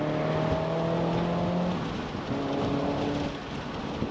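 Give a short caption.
Mazda MX-5 NC's four-cylinder engine (BBR Super 185 tune) on the road, with wind and road noise.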